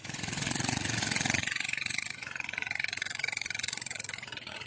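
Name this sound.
boat engine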